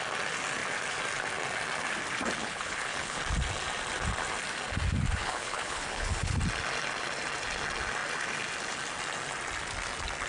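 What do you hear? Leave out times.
A thin jet of water squirting from a small exhaust-duct test piece on a gravity flow bench and spattering onto gravel.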